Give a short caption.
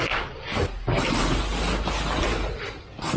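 Clothes being stuffed into a hiking backpack: fabric and pack material rustling and scraping in uneven bursts, with a few sharp knocks.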